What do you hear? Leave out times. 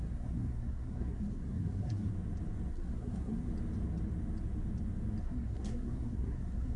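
Steady road noise heard from inside a car cruising on a highway: low tyre roar and engine rumble.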